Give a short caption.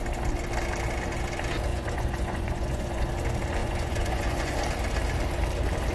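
Steady low mechanical hum with a faint constant tone, with a few soft taps as cooked duck pieces are set down on a wooden cutting board.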